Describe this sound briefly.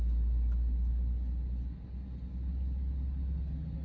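Steady low rumble inside an Airbus A320 cabin as the aircraft moves slowly on the ground.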